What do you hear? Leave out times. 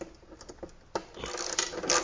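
Ratchet wrench clicking in short strokes as the bolts holding a garage door opener's motor unit to its ceiling brackets are tightened.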